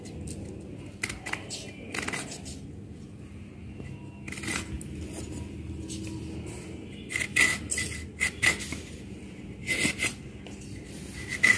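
Steel pin of a wooden marking gauge scratching along a piece of wood, scoring a line in a series of short strokes, the louder ones in the second half.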